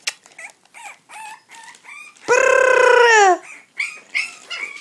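Young puppies squeaking and whimpering, with one loud, drawn-out puppy cry about two and a half seconds in that lasts about a second and drops in pitch at the end.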